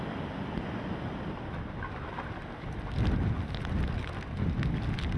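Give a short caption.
Hurricane wind and rain.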